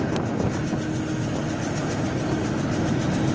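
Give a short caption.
Passenger train running at speed, heard from an open carriage doorway: a steady rumble and rattle of wheels on the track, with scattered clacks.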